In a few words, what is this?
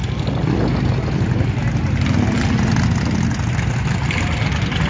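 motorcycle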